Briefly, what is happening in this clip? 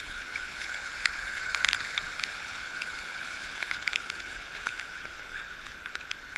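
Heavy rain with a steady rush of running water, and irregular sharp ticks of raindrops striking the camera.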